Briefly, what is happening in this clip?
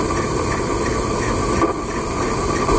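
Electric home sewing machine running steadily, its motor whirring and the needle stitching a seam through fabric.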